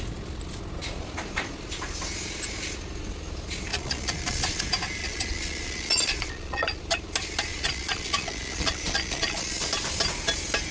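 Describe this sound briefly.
Hammer blows on a steel drift set in the pivot bore of a heavy truck's cast bell-crank lever.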